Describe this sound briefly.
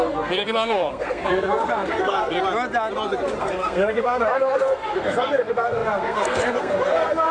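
A crowd of people talking at once: steady, overlapping chatter of many voices.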